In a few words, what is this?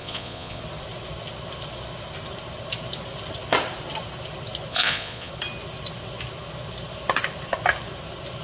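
cutlery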